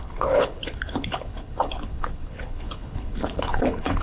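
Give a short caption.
Close-miked chewing and slurping of raw beef spinal cord: soft, wet mouth sounds with many irregular sharp clicks and smacks.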